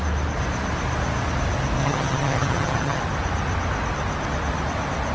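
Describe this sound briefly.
A cricket trilling steadily: one high, rapidly pulsing tone that does not change, over a low steady rumble.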